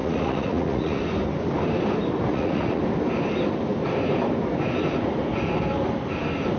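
Irish Rail DART electric commuter train running past over the level crossing, a steady rumble of wheels on the rails. A short high tone repeats about twice a second until near the end.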